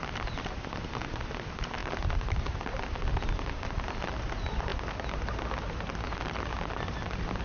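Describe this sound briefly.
Rain falling: a steady hiss dotted with many small raindrop ticks.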